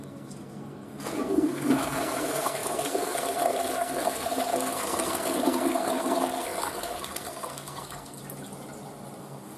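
Western-style flush toilet flushing. The rush of water starts about a second in, swirls loudly for several seconds, then dies down near the end.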